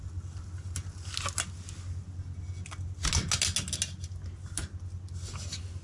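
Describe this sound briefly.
Clicks, taps and short rustles of hands pressing stickers onto a plastic motorcycle windshield and lifting and turning it.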